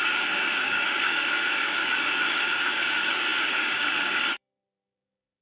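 Sujata mixer grinder's motor running at a steady high whine as it blends watermelon pieces with sugar and water into juice. The sound cuts off suddenly about four seconds in.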